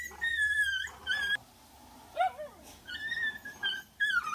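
Puppies whining in a string of high-pitched whines, some falling in pitch, with a short lower yelp about halfway through.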